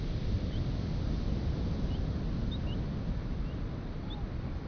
太麻里海岸, Taitung County - at the seaside
at the seaside, Bird cry, Sound of the waves, Beach, traffic sound
Taimali Township, Taitung County, Taiwan, 3 April 2018